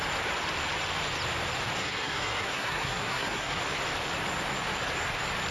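Steady wind rumble and hiss on the microphone over open water.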